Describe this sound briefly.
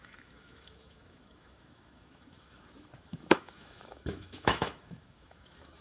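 Boiling water trickling faintly from a teapot spout into a glass jar of medlars.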